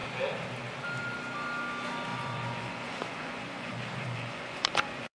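Railway station public-address chime: three steady notes that start one after another, each lower than the last, and overlap, following the last words of a train announcement over the loudspeaker. Two sharp clicks come near the end, just before the sound cuts off.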